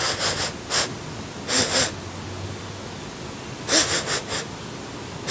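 Short breathy puffs of air, each less than a second long, coming in clusters about five times.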